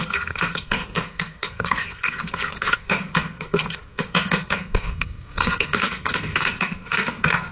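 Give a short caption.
A spoon scraping and clicking against a ceramic bowl as it stirs a thick paste of curd, turmeric and aloe vera gel.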